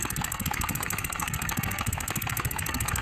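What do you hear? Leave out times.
Stuart Score twin-cylinder model steam engine running, its exhaust beating in a fast, even rhythm with light mechanical clatter.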